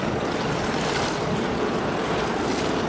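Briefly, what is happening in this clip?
Steady harbour ambience: wind on the microphone over water, with a faint distant ship engine hum.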